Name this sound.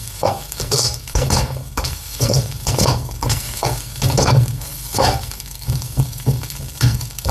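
wok stir-frying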